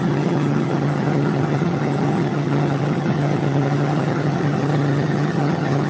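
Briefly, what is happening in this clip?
An engine idling steadily, a constant low hum heard from inside a military vehicle's cab.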